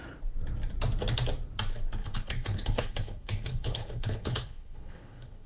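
Computer keyboard keys typed in a quick, irregular run for about four seconds, entering a word, then stopping; faint.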